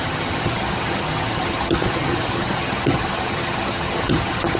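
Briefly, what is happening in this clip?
Computer mouse clicking.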